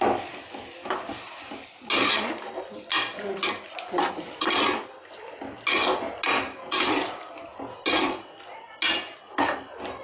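A metal ladle stirring a wet goat-intestine curry in a metal pot, in irregular strokes about one to two a second. Each stroke scrapes and knocks metal on metal, with a wet slosh.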